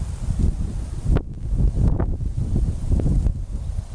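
Wind buffeting the microphone: a low, uneven rumble in gusts, with a few stronger gusts.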